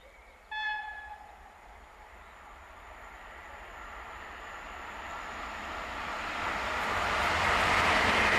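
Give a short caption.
An express passenger train hauled by an electric locomotive passes at speed.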